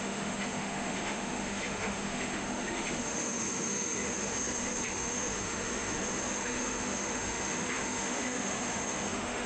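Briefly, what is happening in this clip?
Electric noodle making machine running: a steady motor whir and hum from its chain-and-gear roller drive.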